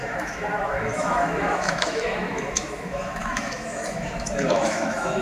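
Indistinct background chatter and room noise of a busy restaurant, with a few light clicks.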